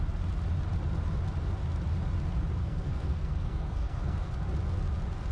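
Steady low rumble inside a moving car's cabin: engine and tyre noise on a rain-soaked road, with a hiss of road spray.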